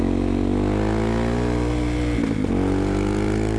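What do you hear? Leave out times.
Honda XR250 Tornado's single-cylinder four-stroke engine running as the motorcycle is ridden, heard from on board.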